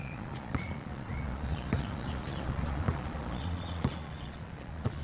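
Basketball bouncing on an outdoor hard court, dribbled slowly: five sharp bounces about a second apart.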